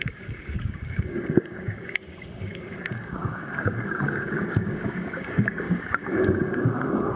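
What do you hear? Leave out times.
Underwater camera audio: water rushing and gurgling around the camera as the snorkeler swims.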